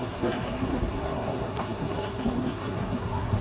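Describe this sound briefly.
Whiteboard being wiped with a duster: soft, irregular rubbing strokes across the board, over a faint steady low hum.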